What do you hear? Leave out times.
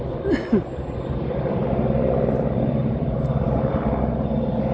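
AgustaWestland AW101 helicopter hovering: a steady drone of rotors and turbines with a fast low beat.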